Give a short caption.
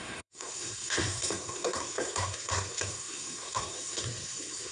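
Spatula stir-frying vegetables in a stainless-steel wok.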